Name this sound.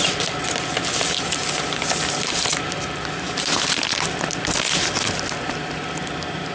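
plastic sleeve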